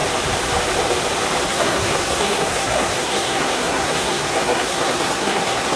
well water surge sewer intake1
recorded with Sony PCM-D50, Tascam DAP1 DAT with AT835 stereo mic, or Zoom H2
intake, sewer, surge, water, well